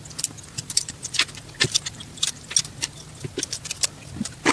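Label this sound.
Lego bricks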